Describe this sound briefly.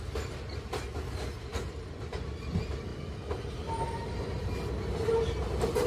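Kawasaki R211A subway car running along the track: steady rumbling running noise with rapid clickety-clack of wheels over rail joints.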